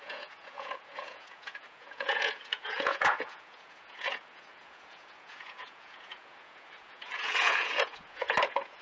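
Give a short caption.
Small wooden feeder box knocking and scraping on stone paving slabs as a badger noses and shoves it about, in irregular clusters of sharp knocks with quieter gaps between.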